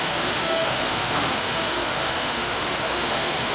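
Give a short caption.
Steady din of sawmill machinery running: a Morgan board edger with boards being fed through it, alongside a Wood-Mizer LT50 band sawmill.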